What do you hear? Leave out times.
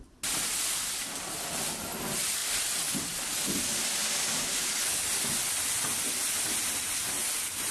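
Dry hay rustling and crackling as armfuls are pulled from a pile and dropped into a cattle feed trough.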